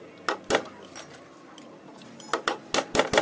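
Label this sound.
metal pick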